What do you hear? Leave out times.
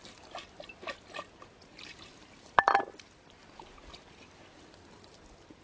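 Water poured from a clay bowl splashing and trickling over a raw turkey as it is rinsed, with drips falling onto a wooden board.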